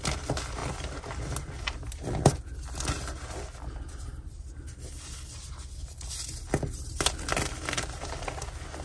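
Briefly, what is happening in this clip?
Blocks of coloured gym chalk crushed and crumbled by hand: irregular sharp snaps as chunks break off, with a soft powdery crunching between them.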